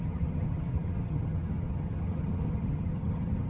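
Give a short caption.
Combine harvester at work, heard from inside its cab: the engine and threshing machinery make a steady low rumble with a constant hum.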